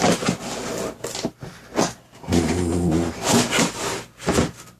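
A cardboard retail box being handled and its flap pulled open: a string of scrapes, taps and rustles of the cardboard, with a drawn-out creak in the middle, stopping short just before the end.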